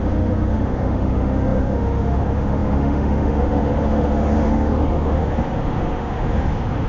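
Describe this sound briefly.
Motorcycle ride.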